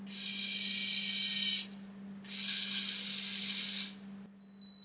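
Two bursts of compressed air hissing out, each about a second and a half long with a short pause between them, from the pneumatic system of a Lego Technic steam locomotive. A faint steady hum sits underneath.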